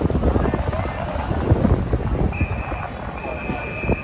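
Crowd of football fans chattering outdoors, with wind buffeting the microphone in an uneven low rumble. About halfway through, a steady high-pitched tone sounds, breaks off briefly and resumes.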